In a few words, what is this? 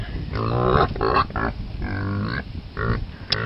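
pig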